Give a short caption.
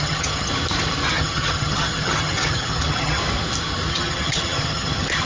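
Tamarind pulp squeezed and worked by hand in a metal mesh strainer over a clay pot, a soft wet squishing with scattered light clicks of metal against the strainer.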